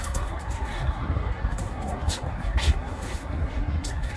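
Two small white spitz dogs play-wrestling, with scuffles and scattered short clicks over a steady low rumble.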